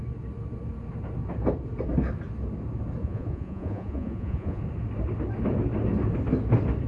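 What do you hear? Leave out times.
E257 series 0 limited express electric train heard from inside the car.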